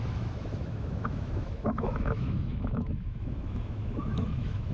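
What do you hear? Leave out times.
Airflow buffeting the microphone of a pole-held camera on a tandem paraglider in flight: a loud rushing wind noise that rises and falls, with a few light knocks.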